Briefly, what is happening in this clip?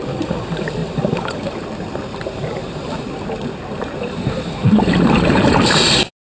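Underwater recording of a scuba diver's regulator breathing.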